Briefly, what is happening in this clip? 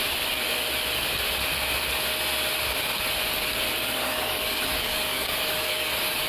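Shark Navigator upright vacuum running steadily over a hardwood floor, a constant whine over its airflow noise, with a few brief clicks.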